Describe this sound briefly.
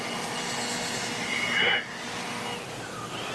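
Grain bin clean-out machinery running steadily: a high whine over a rushing noise as soybeans are moved out of the bin.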